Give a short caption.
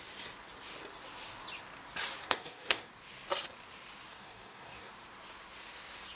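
Handling noise from an old Optimus 415 paraffin blowtorch being stripped of the cord wrapped round it: irregular clicks, taps and rustles of metal parts and string being worked by hand and with side cutters.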